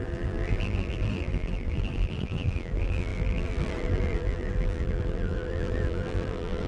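KTM Duke 200 single-cylinder engine running at a steady cruise under way, under a heavy low rumble of wind on the microphone, with a high whine that wavers up and down in pitch.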